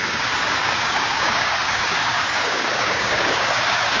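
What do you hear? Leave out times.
Shallow water rushing steadily down a rocky waterfall cascade.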